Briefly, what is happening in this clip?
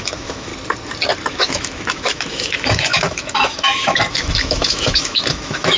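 Rapid, irregular clicks, taps and rustles as a fisherman hauls in a hand line over the side of a boat and handles a small caught fish.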